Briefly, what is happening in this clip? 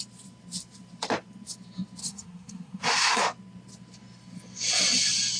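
Stacks of trading cards being handled and squared up.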